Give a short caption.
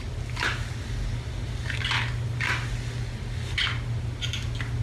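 Light scratchy clicks of a comb and hair-styling tool working through short hair.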